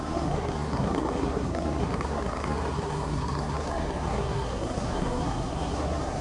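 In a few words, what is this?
siren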